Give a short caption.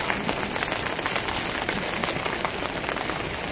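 Steady rain pattering, with scattered sharp drips and ticks.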